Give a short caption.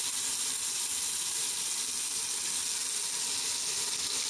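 Water from a bathroom faucet running steadily into a sink basin and splashing around the drain.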